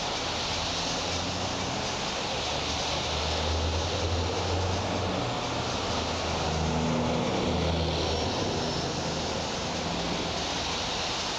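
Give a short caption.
Steady street noise: a constant hiss with an uneven low rumble underneath.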